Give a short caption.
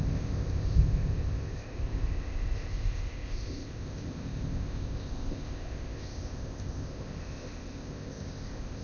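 2018 BMW M3's twin-turbo inline-six heard from inside the cabin as the car rolls at low speed.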